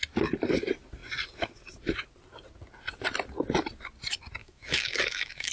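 Plastic packaging crinkling and rustling in short bursts, with small clicks and knocks, as a bagged Ethernet cable is pulled out of a cardboard product box; the longest rustle comes near the end.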